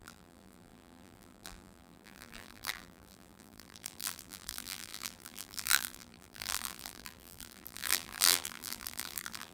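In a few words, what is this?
card pack wrapper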